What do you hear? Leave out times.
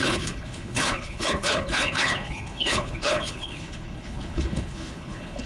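Metal-on-metal clicks and clinks as an adjustable wrench turns the bed-knife adjustment bolts on a manual reel lawnmower, in short bursts of sharp clicks.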